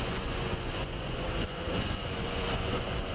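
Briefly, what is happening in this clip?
Yamaha dual-sport motorcycle engine riding along a dirt road.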